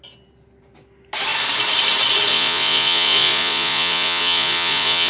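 Cordless drill on high speed spinning a tapered die grinder bit in a small pilot hole in bed rail steel, grinding the hole bigger. It starts suddenly about a second in and then runs on as a steady, loud grind.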